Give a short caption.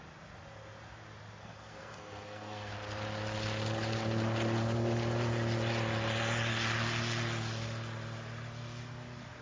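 A Ford F-150's twin-turbo EcoBoost V6 is worked hard as the truck spins donuts in snow, its engine note mixed with a hiss of spinning tyres and spraying snow.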